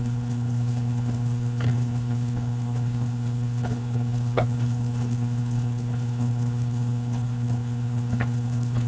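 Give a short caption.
A steady electrical mains hum, with a few faint, scattered clicks of a small screwdriver and screws on a laptop hard disk's metal caddy as the drive is unscrewed from it.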